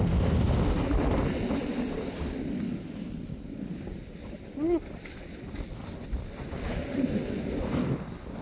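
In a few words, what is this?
wind noise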